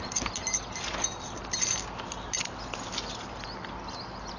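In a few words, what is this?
keys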